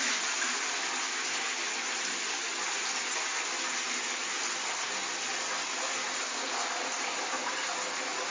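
A 1966 Shanks Sabie toilet flushing from its Shires Lynx 9-litre siphon cistern: a steady rush of water into the bowl.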